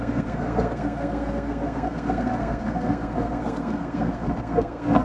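Doosan DX55 mini excavator working: its diesel engine runs steadily under hydraulic load, with a single sharp knock about four and a half seconds in.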